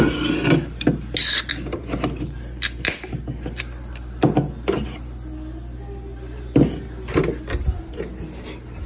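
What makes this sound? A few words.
pouring liquid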